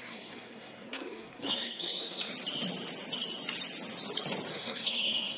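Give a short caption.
Basketball shoes squeaking on the court floor in many short, high-pitched chirps as players cut and stop, with a few sharp knocks from the ball bouncing.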